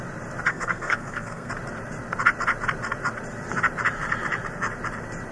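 A coin scratching the coating off a scratch-off lottery ticket: quick scraping strokes in four short bursts, roughly one every second and a half.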